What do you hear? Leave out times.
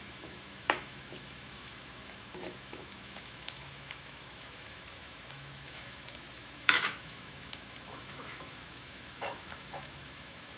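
Chopped garlic and onion sizzling in oil in a wok, stirred with a spatula that scrapes and knocks against the pan now and then.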